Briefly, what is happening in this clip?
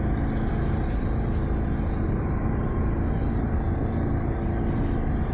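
The 4.8-litre LS V8 of a jet boat with a Berkley jet drive, running steadily under way.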